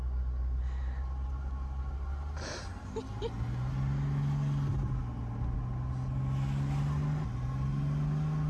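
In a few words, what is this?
car engine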